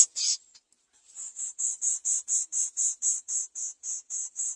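Greater coucal nestlings begging: a rapid series of short, high-pitched raspy calls, about three or four a second. The calls break off about half a second in and resume softer after a short pause.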